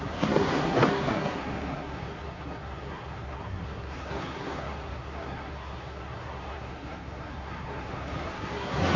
Coastal block, at the seaside, Waves, High tide time, Wave block
Zoom H2n MS+XY